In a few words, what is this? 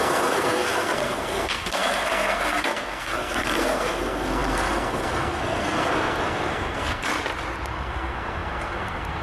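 skateboard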